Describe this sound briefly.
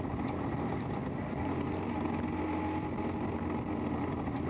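Aprilia RS125's two-stroke single-cylinder engine running while the bike rides in slow traffic.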